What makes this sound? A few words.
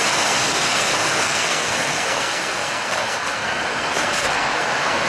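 river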